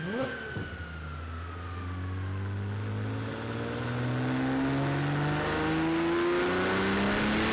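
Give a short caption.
Twin-turbo R35 Nissan GT-R with an Alpha 18X kit making wide-open-throttle power pulls on a chassis dyno.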